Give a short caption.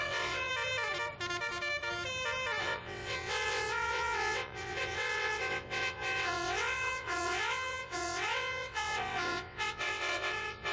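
Multi-tone 'telolet basuri' horn of a tour coach playing a tune: a quick run of stepped notes with a few sliding pitches, over the low hum of the running engine.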